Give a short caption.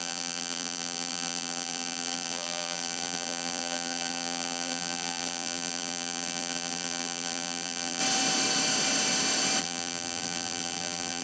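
Milltronics RH-20 CNC mill running a program.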